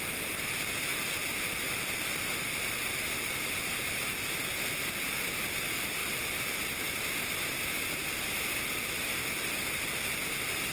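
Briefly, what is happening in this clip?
Steady rushing noise of a helicopter in flight, engine and rotor mixed with wind over the microphone, unchanging throughout.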